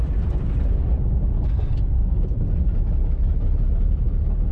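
A 1970 Ford F-350 crew cab's 300 cubic-inch straight-six running steadily as the truck drives, heard from inside the cab as a steady low drone.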